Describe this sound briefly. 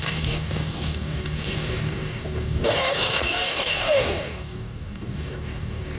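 Gas chainsaw idling.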